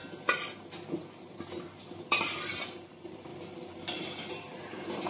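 A steel ladle stirring whole amla in a steel pot of boiling sugar syrup, scraping and clinking against the pot a few times. Faint bubbling of the syrup runs underneath.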